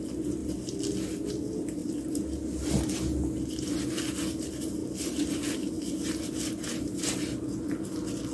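Gloved hands tossing cut cucumbers and garlic chives in thick chili seasoning in a stainless steel bowl: irregular wet squelches and patters as the pieces are lifted and dropped, over a steady low hum.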